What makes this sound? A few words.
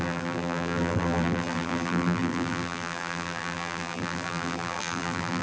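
car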